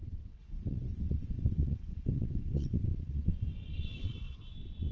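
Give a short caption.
Wind gusting on the microphone in open country, a low uneven rumble.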